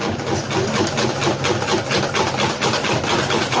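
Wire whisk beating a besan-and-yogurt batter in a stainless steel bowl: a rapid, even clatter of the wires against the steel, several strokes a second.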